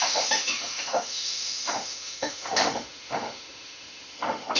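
Chopped tomato and green chilli in hot oil with fried onions in a kadai: sizzling that dies down over the first couple of seconds, while a spatula scrapes and knocks against the pan about six times.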